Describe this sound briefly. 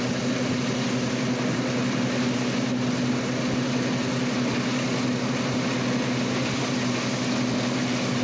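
Deutz-Fahr M35.70 combine harvester running steadily under load while harvesting. Its engine gives a steady hum under the broad noise of the header and threshing machinery.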